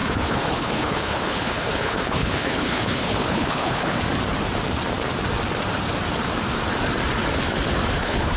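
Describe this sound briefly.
Steady rain falling on a wet street and pattering on an umbrella overhead.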